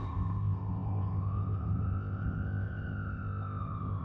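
A distant siren wailing, its pitch rising slowly and then falling, over a steady low rumble like street traffic.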